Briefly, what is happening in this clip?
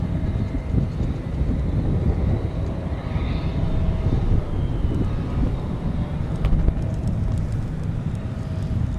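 Contact-microphone pickup from a hand-held "Hurdy-Gurdy Reel" kite-line instrument.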